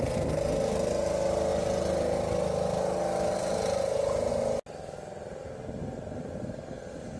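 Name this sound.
boat engine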